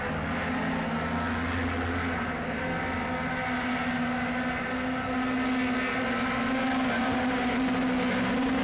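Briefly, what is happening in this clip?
Engines of several dirt-track race cars running at speed around the oval: a steady drone whose pitch rises and falls as the cars lap.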